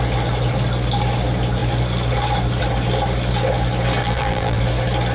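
Water poured in a steady stream from a plastic jug into a small glass aquarium, trickling and splashing into the water already in the tank. A steady low hum runs underneath.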